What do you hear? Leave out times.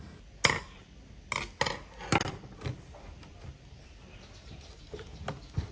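Sharp metal clicks, taps and scrapes of a screwdriver working on a graphics card, prying the circuit board off its metal heatsink and scraping at the thermal pads.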